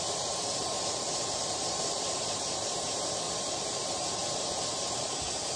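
Hair dryer blowing steadily: an even rush of air with a thin, steady whine running through it.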